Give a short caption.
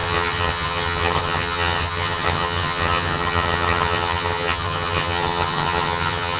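Turbocharged Toyota Avanza driving at speed: a steady engine hum over road noise.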